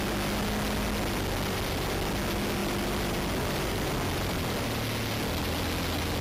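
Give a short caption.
Magnum .91 four-stroke glow engine of a quarter-scale Spacewalker RC plane idling loud and close, its pitch shifting a few times.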